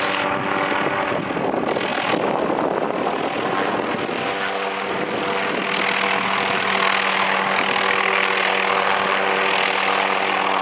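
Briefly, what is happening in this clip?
Helicopter in flight: a steady, loud rotor and engine drone with a steady hum under it.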